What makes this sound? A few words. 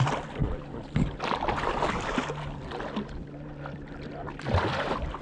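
fish splashing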